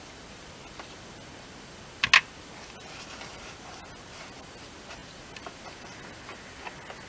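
A sharp double click of hard plastic about two seconds in, with faint scattered ticks, as a gloved hand works the VW Golf IV's side indicator lamp in its opening in the front wing. A steady hiss lies underneath.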